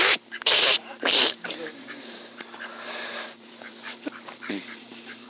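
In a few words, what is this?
animal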